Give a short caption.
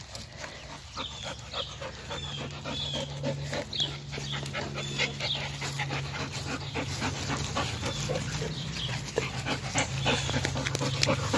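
Dog panting steadily, with short high chirps repeating throughout.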